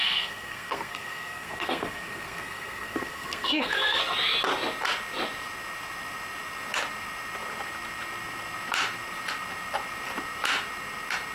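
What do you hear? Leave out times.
Sharp plastic clicks, about a dozen at irregular intervals, from a toddler pressing and flipping the parts of a plastic activity toy barn.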